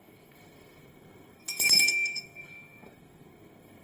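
A single sharp clink about two seconds in, ringing on in a few high bright tones that fade away over about a second.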